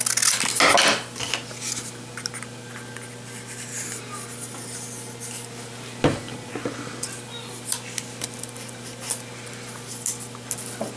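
Scissors snipping through a strip of cardstock about half a second in. Later a single sharp knock and a few light handling ticks, over a steady low hum.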